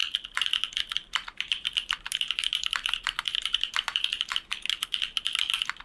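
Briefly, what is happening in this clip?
Fast continuous typing on a Duck Blackbird mechanical keyboard fitted with Krytox 105-lubed Zealios V1 62g tactile switches on a polycarbonate plate, GMK Olivia keycaps and no sound dampening.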